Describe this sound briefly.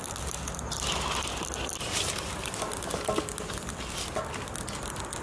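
Hands rubbing and turning slices of raw young jackfruit in a stainless steel bowl: an irregular run of soft crackling, crinkling and scraping as the fibrous pieces squeeze against each other and the bowl.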